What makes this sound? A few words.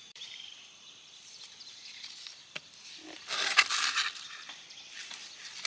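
rooster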